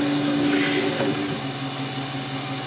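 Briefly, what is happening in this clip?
Stepper motors of a Monoprice Select Mini 3D printer, now driven by a RAMPS 1.4 and Arduino board, moving the axes home.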